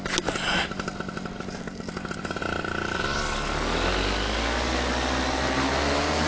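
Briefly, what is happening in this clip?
Paramotor's Vittorazi Atom two-stroke engine running steadily at low throttle.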